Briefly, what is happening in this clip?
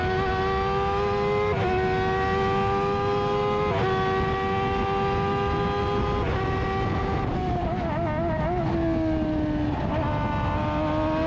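Onboard sound of an F1000 open-wheel race car's 1000 cc motorcycle engine at full effort on a qualifying lap. The engine note climbs and steps through gear changes.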